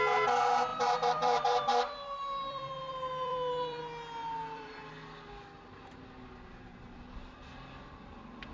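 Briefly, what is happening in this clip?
Emergency vehicle sounding a loud horn.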